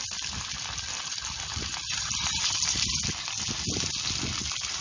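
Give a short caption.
Hot oil sizzling as marinated anchovies are laid into a pan for frying: a loud, steady hiss that starts sharply the moment the fish hit the oil.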